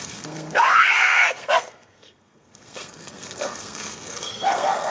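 A dog gives one loud call, rising in pitch at its start, about half a second in, then a short second one. A quieter one follows about four and a half seconds in.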